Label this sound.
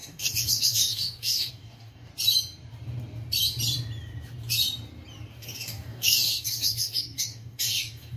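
cage birds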